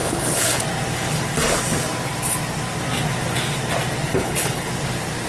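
Handling noises as a heavy LED aquarium light fixture is lifted out of its box and set on a wooden stool: a rustle, then one loud thump about one and a half seconds in, then a few lighter knocks and rustles.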